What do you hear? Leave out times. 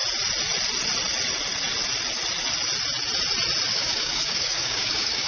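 Spark gap of a high-voltage Tesla hairpin circuit firing continuously.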